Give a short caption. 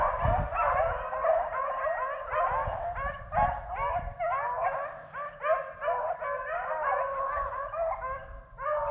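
A pack of rabbit hounds baying in full cry, many voices overlapping almost without pause: the sign that they have jumped a rabbit and are running its trail.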